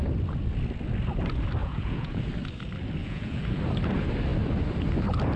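Wind buffeting the microphone over the rumble of mountain-bike tyres rolling down a dirt trail, with scattered clicks and rattles from the bike that bunch up briefly near the end.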